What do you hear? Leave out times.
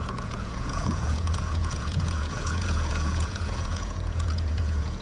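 Twin Mercury Verado V8 outboards idling, a steady low hum.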